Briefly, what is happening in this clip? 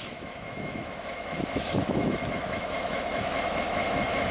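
SD70ACe diesel-electric locomotives idling at a standstill: a steady engine rumble with a faint high whine.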